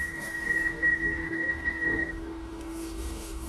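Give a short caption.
Stationary PESA Impuls 2 (EN98A) electric multiple unit giving off a steady electrical hum.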